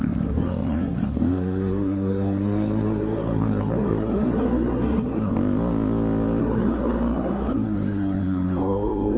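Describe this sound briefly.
Yamaha Warrior 350 ATV's single-cylinder four-stroke engine, on an aftermarket exhaust with a carburettor, running under load on a dirt trail. Its pitch rises and falls again and again with throttle and gear changes.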